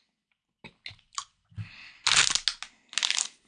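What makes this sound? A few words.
plastic bag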